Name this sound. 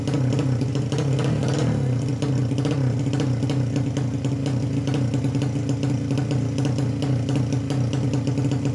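motorcycle engine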